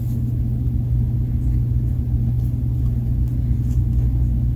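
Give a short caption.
A steady low hum, with faint soft ticks now and then from a crochet hook and yarn being worked through holes in a foam bra cup.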